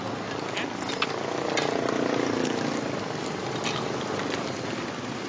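Quail deep-frying in a large pot of hot oil: a steady crackling sizzle, with sharp clicks of metal tongs and a wire strainer against the pot. A low hum swells and fades in the middle.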